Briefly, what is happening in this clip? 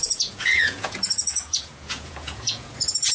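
Scarlet-chested parrots calling: many short, high chirps, often in quick runs of repeated notes, mixed with wing flutters.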